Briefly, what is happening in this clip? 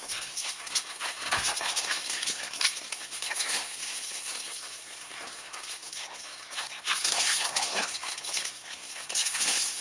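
A Puli and a larger black dog playing chase on gravel.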